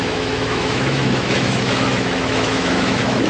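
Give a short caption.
Off-road buggy's engine running as it drives a muddy dirt track.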